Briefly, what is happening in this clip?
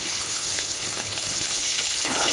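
Minced pork and pounded chillies sizzling in a hot metal frying pan, with a metal spatula scraping and clinking against the pan again and again as the meat is stirred and broken up.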